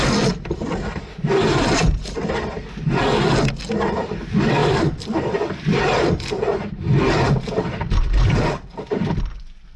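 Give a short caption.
Stanley No. 55 combination plane cutting a profile into a wooden handrail.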